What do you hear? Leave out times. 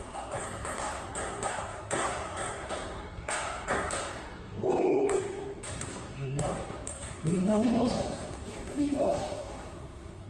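Table tennis rally: a celluloid ball clicking back and forth off paddles and the table, a long run of quick, sharp clicks.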